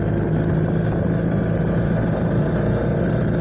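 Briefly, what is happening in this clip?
BMW R1200 GS Rallye's boxer twin engine running at steady cruising speed, under an even rush of wind and road noise.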